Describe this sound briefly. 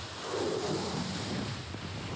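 Ocean surf breaking and washing over the rocky shore, with wind buffeting the microphone.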